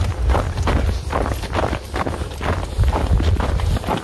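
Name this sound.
footsteps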